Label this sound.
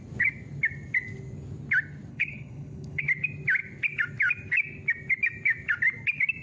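bulbul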